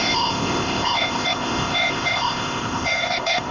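Minelab Go-Find 66 metal detector giving a run of short beeps in two pitches, a lower and a higher tone, as its coil sweeps over a line of coins set close together in a recovery speed test. The detector is struggling a little to separate the targets.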